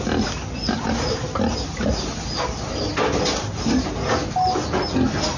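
Several young pigs grunting in a pen, short grunts one after another, with a sharp knock a little past halfway.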